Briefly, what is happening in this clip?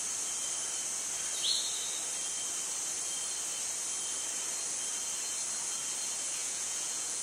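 Forest ambience: a steady high-pitched insect drone.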